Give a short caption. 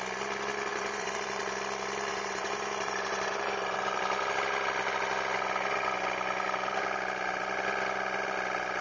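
1973 Chrysler 70 hp three-cylinder two-stroke outboard idling steadily while warming up after a cold start. It is running out of the water on a garden-hose flush attachment, with water spraying from the lower unit.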